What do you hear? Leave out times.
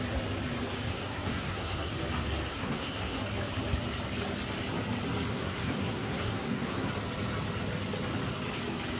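Whirlpool tub jets running during a jet test: a steady churning gush of water, with a low hum underneath.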